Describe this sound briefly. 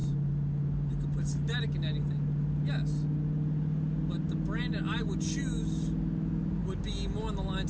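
Car engine heard from inside the cabin while driving.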